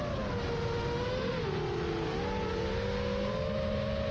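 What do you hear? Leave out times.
FPV quadcopter's brushless motors and propellers whining with a rushing of air.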